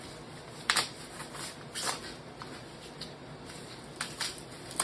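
Packaging being handled and pulled off a new e-bike: short crackles and sharp clicks, the loudest about a second in, then around two seconds, four seconds and near the end, over a steady low room hum.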